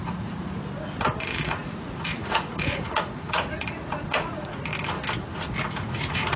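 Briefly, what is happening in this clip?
A socket ratchet and metal hardware clicking and knocking in irregular strikes.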